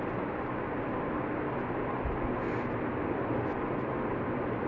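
Steady background room noise with faint scratches of a marker writing on a whiteboard, and a single short low thump near the end.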